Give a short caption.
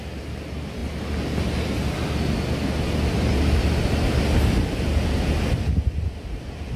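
Wind buffeting the microphone.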